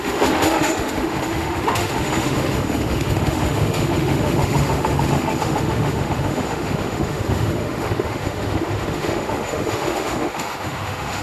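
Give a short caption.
A công nông farm truck's single-cylinder diesel engine chugging steadily as the truck drives along, heard from close behind.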